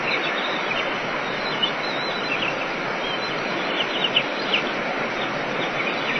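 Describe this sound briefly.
High, thin chirping calls over a steady background hiss, typical of a bald eagle nestling begging while it is fed.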